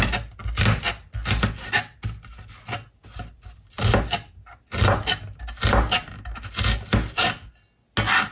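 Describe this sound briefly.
Chef's knife peeling and cutting onion and ginger on a plastic cutting board: runs of quick, irregular knocks of the blade on the board.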